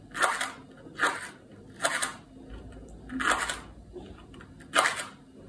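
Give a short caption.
A safety match struck again and again along the striking strip of a matchbox.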